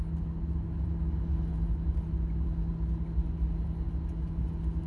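Cabin noise inside a Boeing 737-800 rolling on the runway after landing: a steady low rumble of its CFM56 engines and wheels, with a constant hum over it.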